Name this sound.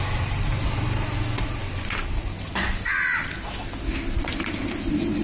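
animal calls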